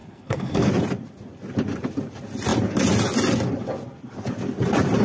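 Handling noise from unpacking a flat-packed rabbit cage: several bursts of rustling and scraping of its packaging and parts, the loudest about two and a half seconds in.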